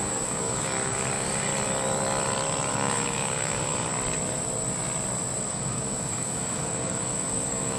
Meramec Landing Park, Valley Park, Missouri, USA - Meramec Landing Park
Afternoon at the Meramec River in Valley Park. Boat passing on river. Boat's wake on river bank. Insects and birds. R/C plane overhead. Dog grunting. Bike freewheeling. Voices.
Missouri, United States of America